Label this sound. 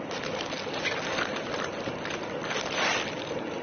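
plastic bag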